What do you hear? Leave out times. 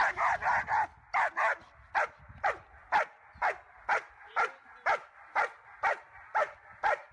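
German Shepherd barking repeatedly. It starts with quick volleys of barks.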